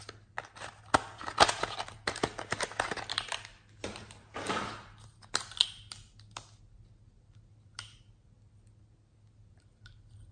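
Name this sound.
lipstick packaging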